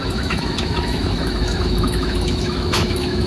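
Water trickling and dripping from a PVC drip-irrigation pipe into grow bags as the just-started water pump fills the line, over a faint steady hum. One short click comes about two and a half seconds in.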